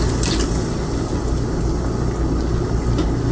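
Pan of fish broth, just topped up with cold water, simmering quietly on an electric stove: faint bubbling and a few soft ticks over a low steady hum.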